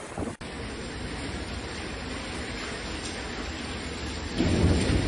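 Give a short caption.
Heavy rain pouring down steadily.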